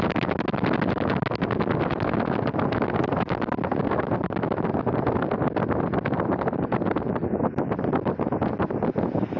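Wind buffeting the microphone of a phone filming from a moving car, a loud steady rush full of crackles, over the car's road noise.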